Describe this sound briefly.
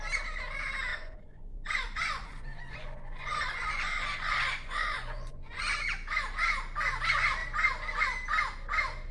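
A flock of wild parrots squawking.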